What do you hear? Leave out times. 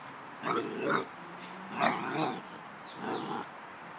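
A dog barking.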